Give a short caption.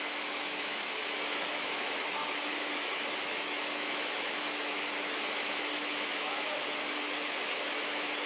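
Arco ZPF beam saw running between cuts.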